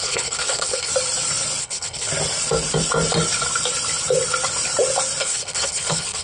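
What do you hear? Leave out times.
Hand-washing dishes in a stainless steel kitchen sink: water runs steadily while dishes and a plastic bowl clink and knock now and then.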